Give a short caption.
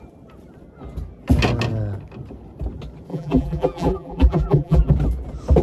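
Gulls calling: a string of short calls.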